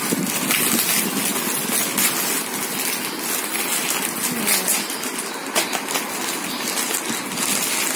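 White plastic courier mailer bag rustling and crinkling with irregular crackles as it is torn and pulled open by hand.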